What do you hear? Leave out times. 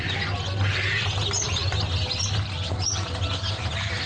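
A crate of dozens of Sonali chicks peeping all together: a dense stream of overlapping high-pitched cheeps, with a low steady hum underneath.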